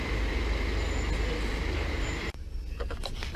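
Coach engine running: a steady low rumble with a faint high whine above it. Near the end it gives way to a quieter stretch of light clicks and knocks.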